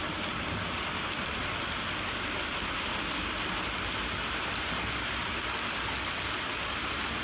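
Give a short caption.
OO gauge model trains running on the layout: a steady hiss of wheels rolling on the rails.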